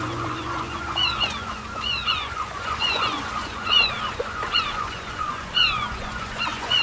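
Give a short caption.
Seagulls calling over the water: many short cries that fall in pitch, in quick succession, over a faint outdoor hiss.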